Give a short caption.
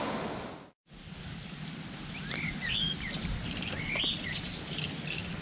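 Small waves breaking and washing up a beach of fine pebbles.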